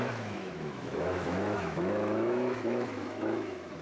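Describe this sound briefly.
Open-class off-road 4x4 competition car's engine revving up and down over and over.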